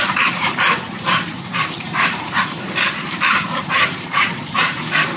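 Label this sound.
dog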